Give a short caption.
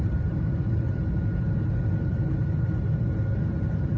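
Jet airliner engines at takeoff thrust, heard from inside the cabin.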